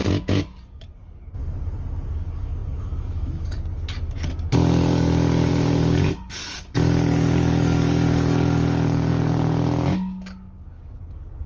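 A few quick, sharp knocks, then a loud motor-driven machine with a steady low hum runs for about five seconds, stopping briefly once and cutting off near the end.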